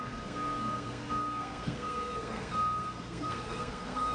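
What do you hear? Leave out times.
Vehicle reversing alarm beeping.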